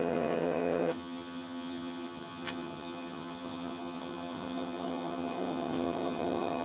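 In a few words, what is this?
tram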